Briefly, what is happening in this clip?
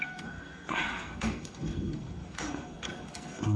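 Scattered metallic clicks and knocks as the front brake drum of a Honda Recon 250 ATV is rocked and worked off its hub by hand.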